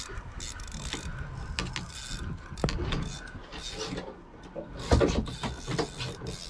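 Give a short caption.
Spinning reel worked against a hooked fish, with gear and ratchet clicking as line is cranked in and the drag slips.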